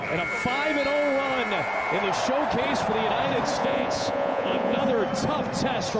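Audio from a televised basketball game as it ends. The arena crowd and commentary run throughout, and a steady horn-like tone sounds for about two seconds just after the start: the end-of-game buzzer.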